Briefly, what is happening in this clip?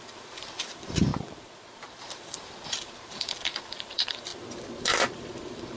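Handling noise as a camera is turned and repositioned and small gel pots are moved about on a tabletop.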